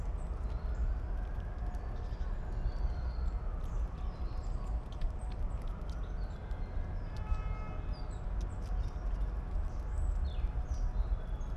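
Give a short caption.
Eastern grey squirrel gnawing and chewing a nut close by: a scatter of small crunching clicks over a low steady rumble, with birds chirping faintly.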